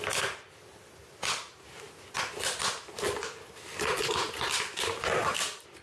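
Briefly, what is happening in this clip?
A husky puppy and a ferret play-fighting in a fabric dog bed on a tile floor: irregular bursts of scuffling, scratching and sharp clicks from claws and bodies hitting the bed and floor, coming in clusters with short pauses.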